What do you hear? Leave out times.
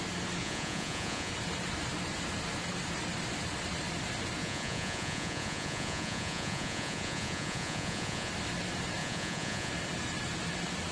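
Rice mill machinery running: a loud, steady mechanical din of motors and grain shaking through the sorting trays, without a break.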